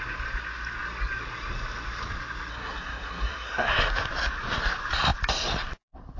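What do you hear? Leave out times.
Boat under way while trolling: an outboard motor running, with wind buffeting the microphone and the wake rushing behind the stern.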